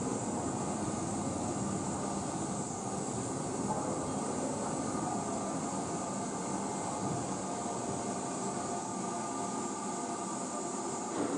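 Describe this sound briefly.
LNER K4 2-6-0 steam locomotive 'The Great Marquess' running slowly into a platform with its coaches, a steady hiss of steam escaping around its cylinders over the rumble of the train.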